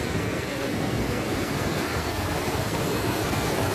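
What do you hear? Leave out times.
Steady rushing of a fast river running over rapids, with wind buffeting the microphone.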